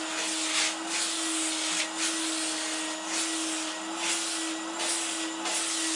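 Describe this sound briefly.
Vacuum cleaner running with a steady hum while its wand nozzle is stroked over a dog's coat, the suction hiss swelling briefly and irregularly with the strokes.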